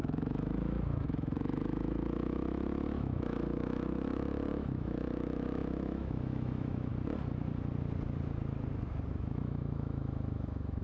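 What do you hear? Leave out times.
Motorcycle engine running as it is ridden through city traffic, its pitch shifting with the throttle, over steady wind and road noise.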